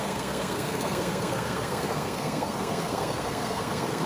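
Steady rush of flowing stream water, even and unbroken.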